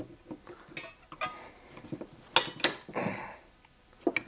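Metal clicks and clinks of pliers working the return springs and old brake shoes out of a Honda CB450T drum brake hub. Two sharp clinks come a little past halfway, followed by a short scrape.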